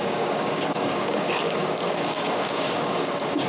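Close-up eating sounds: snow crab legs being cracked and the meat sucked and chewed from the shell, in quiet scattered clicks and crackles that grow busier from about one and a half seconds in.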